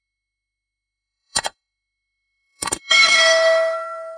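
A few short clicks, then about three seconds in a single bell-like chime struck once, ringing with several tones and fading away over about a second and a half.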